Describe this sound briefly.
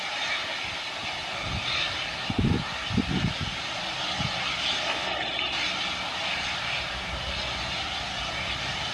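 AgustaWestland AW139 helicopter running on the ground with its rotor turning, its twin turboshaft engines giving a steady rushing whine.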